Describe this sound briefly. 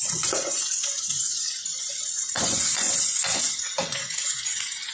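Chicken wings, carrots and onions sizzling in a hot wok as they are stir-fried, with irregular scrapes and knocks of the spatula against the pan.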